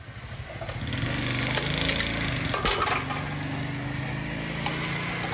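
Small motorcycle engine running steadily while riding, building up in the first second, with a brief knock about three seconds in.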